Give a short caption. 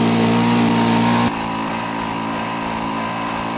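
Engine of a Boston Dynamics LS3 four-legged robot running steadily as it walks, a constant mechanical drone.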